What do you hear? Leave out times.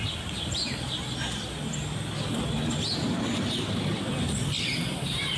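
Outdoor ambience of scattered bird chirps over a low, steady background rumble.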